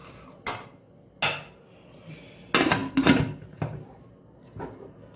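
Aluminium pressure cooker lid being put on and closed: a string of sharp metal clanks and knocks, loudest in a quick cluster about two and a half seconds in.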